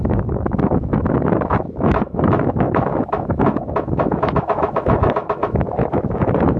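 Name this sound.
wind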